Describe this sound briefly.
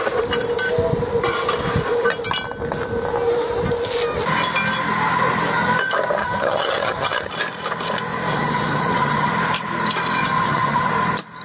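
Coal-fired miniature steam locomotive being readied: steam hissing and metal clinks.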